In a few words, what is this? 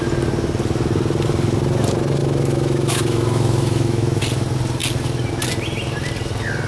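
vehicle engine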